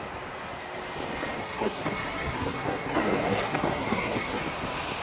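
Boeing 767-400's twin jet engines at taxi power: a steady whine over a noisy rumble, growing a little louder about two seconds in.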